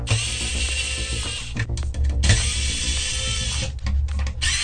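Cordless electric screwdriver running in three spurts of a little over a second each, with short pauses between, as it backs screws out of the plastic back panel.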